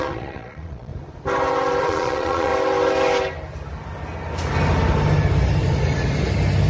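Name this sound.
freight train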